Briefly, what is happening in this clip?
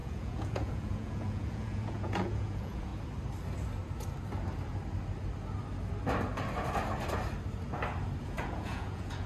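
Steady low rumble of street traffic.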